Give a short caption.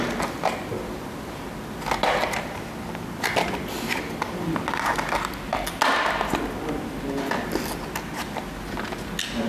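Handling of a small cardboard box and its plastic packaging for a model railway container on a wooden table: a string of sharp clicks and taps, with a few short scraping strokes as a utility knife is worked at the box.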